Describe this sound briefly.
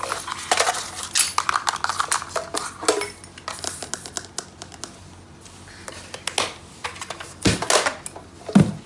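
Toys and small objects being handled and set down on a tabletop: an uneven string of clicks and knocks, with a few louder knocks.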